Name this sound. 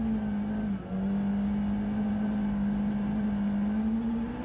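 rally car engine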